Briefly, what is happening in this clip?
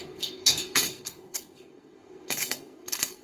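Stick (arc) welder welding a steel door frame: a run of short, sharp crackling arc strikes.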